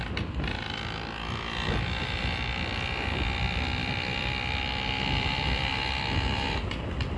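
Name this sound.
engine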